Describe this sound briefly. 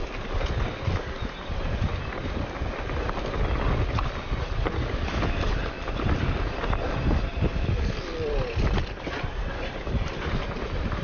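Mountain bike ridden down a rough, stony dirt singletrack: wind rushing over the camera microphone mixed with the rumble and rattle of the tyres and frame on loose stones.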